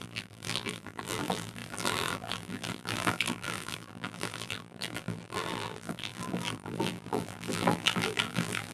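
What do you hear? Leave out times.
Two people eating rice and dal with their bare hands from large steel plates: wet chewing and lip smacks, with fingers squelching and scraping through the rice on the metal. The sound is a quick, irregular string of short smacks and clicks.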